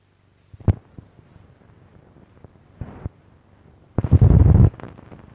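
Optical soundtrack of an old spliced 16mm film print running through a projector's sound head. After a second of silence comes a sharp pop, then scattered ticks and a short burst of noise. Near the end a loud, rough burst lasts under a second, then faint crackle follows: splice bumps and dirt and scratches on the optical track.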